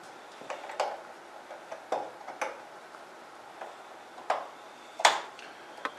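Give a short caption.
Irregular light clicks and taps from the airbox cover of a Harley-Davidson V-Rod being handled and fitted into place.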